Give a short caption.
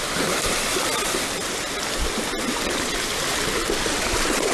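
Steady rush of a small mountain stream's flowing water, with a few faint clicks.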